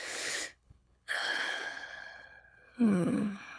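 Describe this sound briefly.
A woman breathing.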